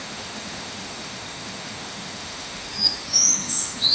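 Steady hiss of falling water from a waterfall, with birds chirping. A run of high, gliding chirps comes in about three seconds in.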